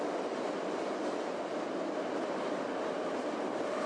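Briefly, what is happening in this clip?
Interior of a Moscow Metro 81-717.5M car running through a tunnel: a steady, loud rumble of wheels on rail.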